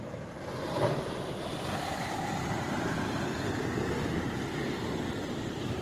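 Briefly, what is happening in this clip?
Muddy flash-flood debris flow rushing down a ravine.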